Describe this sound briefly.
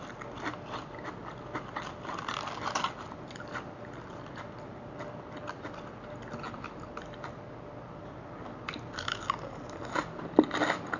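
A person chewing and biting crunchy food close to the microphone.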